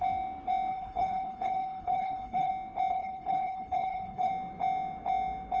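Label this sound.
level crossing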